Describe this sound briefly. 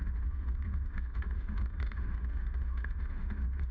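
Steady low rumble of wind and frame vibration on a seatpost-mounted camera while a mountain bike rides a rough dirt trail, with scattered knocks and rattles from bumps.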